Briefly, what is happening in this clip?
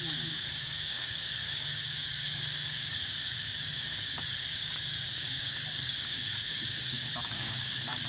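Steady chorus of insects, a continuous high-pitched drone that holds level throughout.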